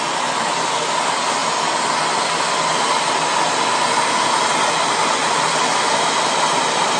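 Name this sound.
propane torch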